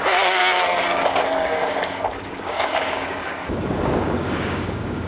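BMW V12 LMR's V12 engine fading away, its pitch falling in steps. About three and a half seconds in, this gives way suddenly to a low engine rumble with wind noise on the microphone.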